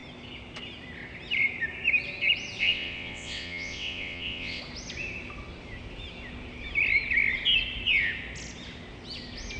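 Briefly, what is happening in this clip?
Birds singing.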